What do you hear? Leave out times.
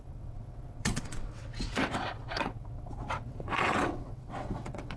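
Plastic clicks and scrapes of a USB-C cable and a small board's wired connectors being handled on a tabletop.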